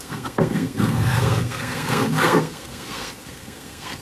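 Chalk rubbing and scraping faintly on a blackboard, with a couple of sharp taps in the first second.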